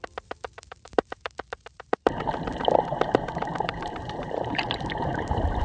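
A rapid, even run of sharp clicks, about six a second, that cuts off suddenly about two seconds in. Gurgling, sloshing water follows.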